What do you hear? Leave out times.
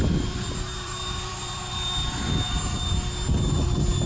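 Habu 70mm electric ducted-fan RC jet flying high overhead: a thin, steady, high whine from its fan. Under it, a loud, gusty low rumble of wind on the microphone.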